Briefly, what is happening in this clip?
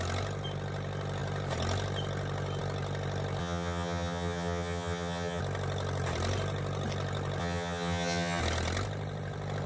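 Engine of a 310B tractor loader-backhoe running steadily while its backhoe and front loader are worked.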